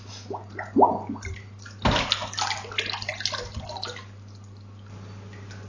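Wet sloshing and splashing as hands press and roll a soft sheet in a shallow tray, busiest from about two seconds in and dying away after about four seconds, over a steady low hum.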